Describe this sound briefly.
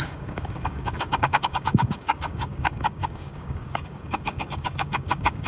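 Kitchen knife chopping vegetables on a cutting board: quick runs of sharp taps with short pauses between them.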